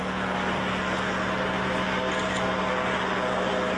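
DJI M600 six-rotor drone hovering, its propellers giving a steady hum with an unchanging low tone.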